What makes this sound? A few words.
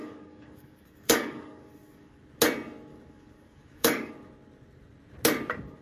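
hammer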